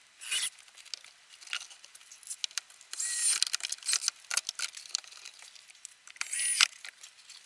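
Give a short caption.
Heat-treated wooden panel pieces being handled and shifted on a workbench, with irregular short scraping, rubbing and knocking of wood on wood.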